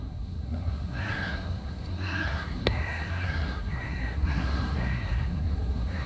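A crow cawing, a series of six or seven calls at about one a second, with one sharp click about two and a half seconds in.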